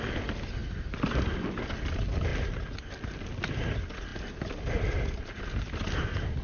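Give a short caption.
Enduro mountain bike riding fast down a rough trail: wind buffeting the action camera's microphone and tyres rumbling over the ground, with frequent short knocks and rattles from the bike hitting bumps.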